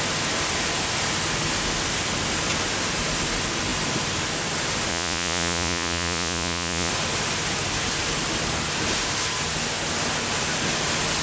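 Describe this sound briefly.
Steady rush of wind and water aboard a Beneteau Oceanis 45 sailboat heeled over under sail in rough water, with a faint steady low hum underneath.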